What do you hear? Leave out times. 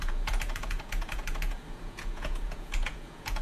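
Typing on a computer keyboard: quick runs of key clicks in several bursts with short pauses between them.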